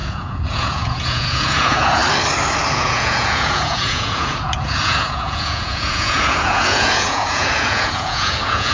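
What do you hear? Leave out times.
1/8-scale electric buggy with a 1900 kV brushless motor on a Spektrum 130 A ESC, driving on concrete: motor and drivetrain whine with tyre noise, getting louder and quieter as it speeds up and slows down.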